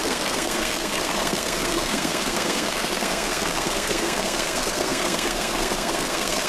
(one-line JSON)
{"title": "Utena, Lithuania, winter stream", "date": "2017-01-17 15:10:00", "description": "there's frozen litttle river, but I've found a place with open streamlet", "latitude": "55.50", "longitude": "25.57", "altitude": "106", "timezone": "GMT+1"}